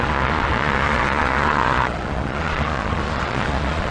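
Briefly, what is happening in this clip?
Motorway traffic noise: vehicles passing at speed with a steady tyre and engine hiss that swells and falls as they go by. The sound jumps abruptly in level a few times where the footage is cut.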